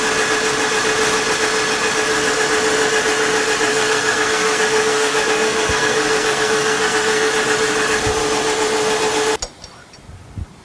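Metal lathe running with a steady hum and whine while a center drill bores the end of a steel drill rod turning in the chuck. The sound cuts off suddenly about nine and a half seconds in, followed by a couple of faint clicks.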